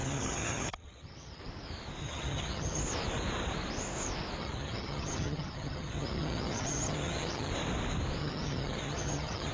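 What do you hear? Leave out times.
Whitewater rushing and splashing around a kayak on an artificial slalom course, close to the microphone.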